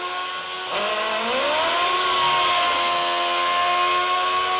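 Drag-racing motorcycle engine revving hard during a burnout, rear tyre spinning. The pitch rises a little over half a second in and is then held steady at high revs.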